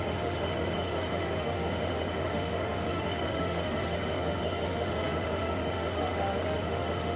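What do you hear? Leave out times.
Class 66 diesel locomotive's two-stroke V12 engine idling steadily while standing, with a steady high whine over the low engine note.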